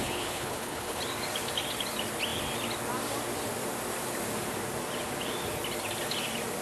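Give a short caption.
Outdoor ambience: a steady background hiss with short high chirps scattered throughout.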